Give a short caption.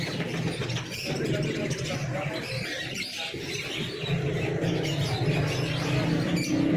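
Many caged pet birds (budgerigars, cockatiels and lovebirds) chirping and chattering together in a dense, high, continuous chatter.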